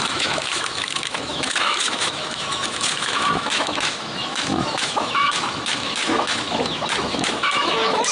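Dry clicks and clatter of split bamboo strips being handled and pressed into a woven bamboo mat, with chickens clucking now and then.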